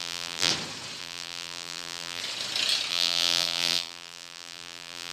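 Large diesel engine running steadily at idle, growing louder with a hiss for about a second from around the three-second mark, then dropping back suddenly. A single sharp knock about half a second in, as a steel loading ramp is handled.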